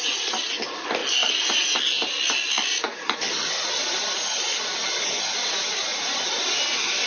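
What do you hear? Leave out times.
Steel knife blade ground against a spinning bench grinder wheel.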